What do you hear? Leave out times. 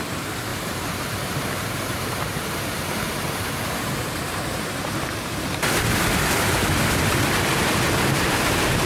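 Running and falling water.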